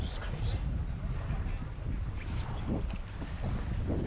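Strong wind buffeting the camera microphone, a steady low rumble.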